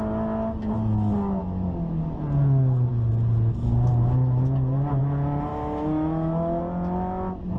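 Kia Picanto rally car's engine heard from inside the cabin at speed: the revs fall about one and a half seconds in, then climb steadily under acceleration before dropping sharply at an upshift near the end.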